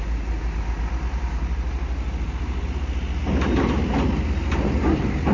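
Vehicle engines running at a low, steady hum. From about three seconds in, a series of irregular clanks and knocks is heard as an Isuzu box truck's wheels roll off the ferry ramp onto the steel deck grating.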